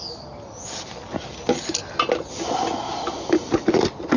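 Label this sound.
gear handling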